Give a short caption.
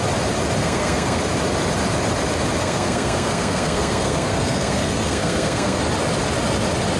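Mountain river rushing over boulders in whitewater rapids: a steady, loud rush of water.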